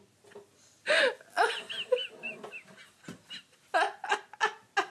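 A woman laughing hard. After about a second of near-silent laughter come high-pitched, squeaky cackles, then a quick run of short, sharp bursts of laughter near the end.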